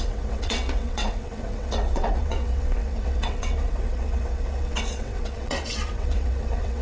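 Stainless-steel ladle clinking and scraping against a steel pot and plate while boiled rasgulla balls are lifted out and set down: about nine scattered clinks, the sharpest just before five and a half seconds in. A low steady hum runs underneath.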